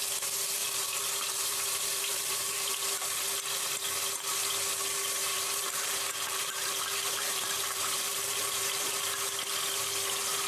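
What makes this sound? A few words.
frying onion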